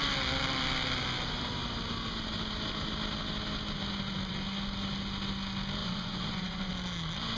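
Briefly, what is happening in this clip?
Honda CB500 parallel-twin engine heard from the rider's seat over steady wind rush, riding through mountain bends.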